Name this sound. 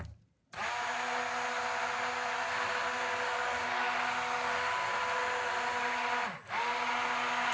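stick blender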